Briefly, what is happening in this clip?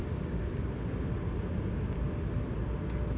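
Tunnel car wash machinery running, a steady low noise with a faint constant hum, muffled through the viewing window's glass.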